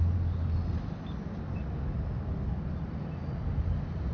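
Low rumble of downtown street traffic, heaviest in about the first second and then steady.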